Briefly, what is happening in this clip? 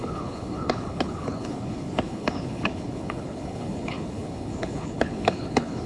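Black woodpecker chiselling into a tree trunk.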